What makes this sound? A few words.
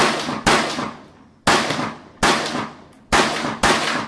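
rifle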